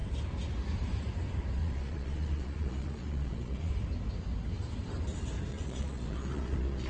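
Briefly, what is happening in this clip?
Slow-moving freight train of covered hopper cars rolling past: a steady low rumble of steel wheels on the rails, with a few faint clanks.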